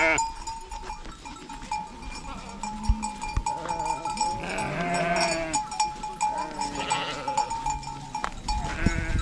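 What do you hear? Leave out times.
Flock of sheep bleating: many overlapping wavering calls.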